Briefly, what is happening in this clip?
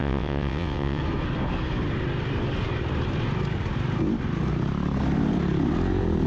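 Motocross dirt bike engine revving hard under race throttle, its pitch climbing and dropping again and again with throttle and gear changes.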